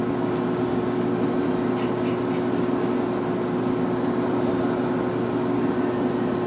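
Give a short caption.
Large Mazak Oil Country hollow-spindle engine lathe running, its motor and headstock gearing giving a steady hum with a few constant tones.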